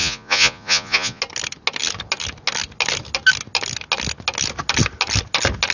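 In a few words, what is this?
ratchet wrench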